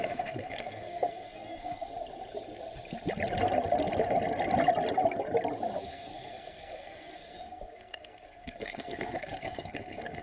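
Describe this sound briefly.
Scuba diver's breathing through a regulator, heard underwater.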